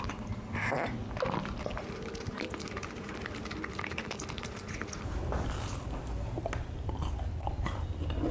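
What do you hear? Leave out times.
Close-miked chewing and crunching of imarti, the crisp, syrup-soaked fried sweet.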